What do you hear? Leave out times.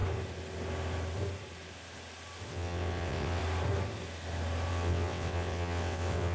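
Concrete pump truck running while it recirculates concrete through its hopper.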